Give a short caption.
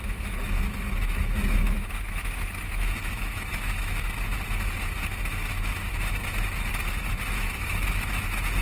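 Wind and tyre noise from a pickup truck driving on pavement, picked up by a camera mounted low on the outside of the truck.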